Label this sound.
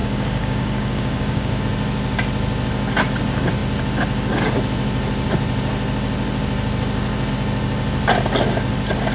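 shovel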